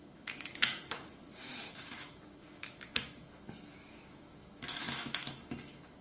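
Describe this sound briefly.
Small plastic Lego pieces clicking and tapping as tiles are pressed onto a baseplate, in a few scattered sharp clicks.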